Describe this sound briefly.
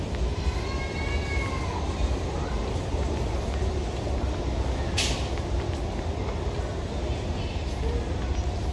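Large store's interior ambience: a steady low rumble and hum heard from a walking handheld camera.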